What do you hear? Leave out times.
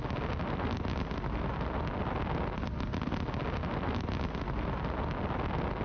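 Steady wind rumble on the microphone outdoors, with many small crackling clicks running through it.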